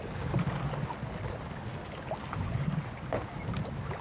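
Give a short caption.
Small waves washing and lapping against a breakwater, a steady splashing hiss with a few short, sharp slaps scattered through it.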